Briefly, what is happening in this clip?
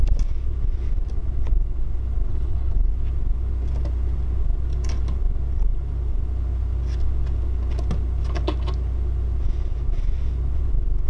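Richardson's ground squirrel nibbling and cracking a sunflower seed.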